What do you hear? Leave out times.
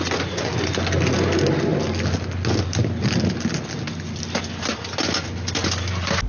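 Footsteps and handling noise from someone walking on pavement, with irregular crackling and clicking over a steady low hum.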